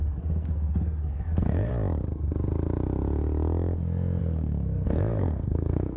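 Honda Grom's 125 cc single-cylinder engine running as the bike rolls along. The revs rise and fall twice with quick throttle blips, about one and a half and four and a half seconds in, then climb steadily near the end as the bike accelerates.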